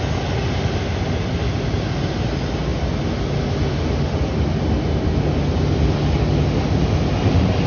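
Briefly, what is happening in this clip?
Airbus Beluga XL taxiing, its twin Rolls-Royce Trent 700 turbofans giving a steady jet-engine noise.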